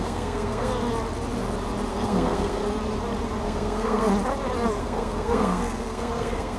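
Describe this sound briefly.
Honey bees buzzing at the hive entrance, their pitch wavering and swelling as individual bees fly close past, over a steady low hum.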